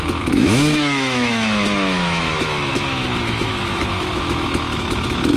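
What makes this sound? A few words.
dirt bike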